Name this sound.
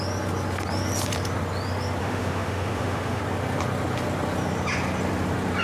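animal call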